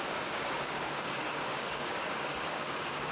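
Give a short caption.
Automatic car wash heard from inside the car: water spraying over the bodywork and large rotating brushes scrubbing along the windows, a steady rushing noise.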